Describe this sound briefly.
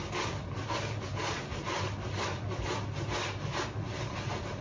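Crisp fried tapioca chips being tossed and mixed with spice powder in a vessel.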